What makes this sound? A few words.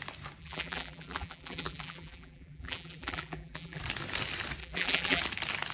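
plastic packaging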